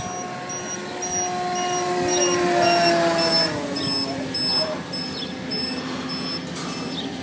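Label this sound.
model airplane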